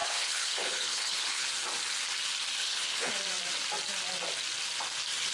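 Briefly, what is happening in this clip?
Bacem tofu and tempeh frying in hot oil in a non-stick frying pan: a steady sizzle with scattered taps and scrapes of the spatula as the pieces are moved.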